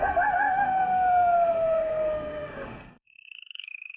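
Wolf howl: one long call that wavers at the start, then slides slowly down in pitch and fades out about three seconds in. It is followed by a rapid pulsing trill.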